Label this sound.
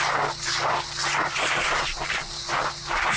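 shovel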